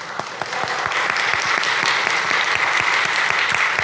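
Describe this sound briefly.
A congregation applauding.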